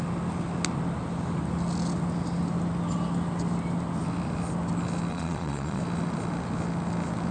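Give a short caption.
Steady low background rumble with a constant low hum running under it, with no distinct events.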